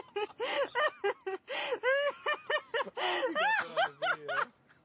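A person laughing: a quick run of high-pitched giggles, turning into a lower drawn-out voiced sound about three and a half seconds in that stops shortly before the end.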